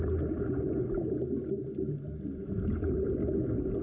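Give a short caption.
Steady, muffled underwater rumble of water moving around a camera's waterproof housing, deep and even with no clear events.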